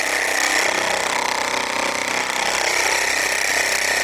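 A Shurflo 4008 12-volt four-chamber diaphragm water pump runs dry with its pump head opened up. The motor drives the diaphragms with a loud, steady mechanical buzz.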